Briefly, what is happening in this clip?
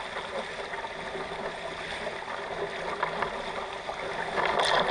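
Water rushing steadily along the hulls of a kayak catamaran under sail, with a few short, louder splashes of waves against the hulls.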